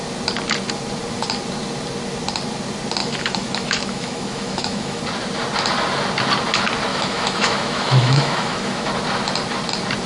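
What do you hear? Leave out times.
Scattered clicks of a computer keyboard and mouse over a steady low hum.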